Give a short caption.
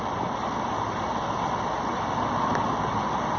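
Steady outdoor background noise with a faint low rumble that swells and eases a few times.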